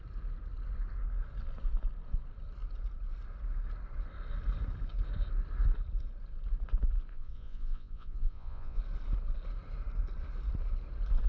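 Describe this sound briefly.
Wind rumbling on the microphone over water sloshing and splashing around a stand-up paddleboard on the sea, with a few sharper splashes.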